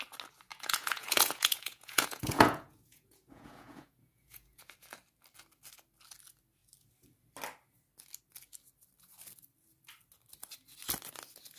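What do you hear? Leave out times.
Kinder Joy egg packaging being peeled open and the toy's plastic wrapper and paper leaflet crinkled and torn by hand, in irregular bursts of rustling and tearing with short pauses between.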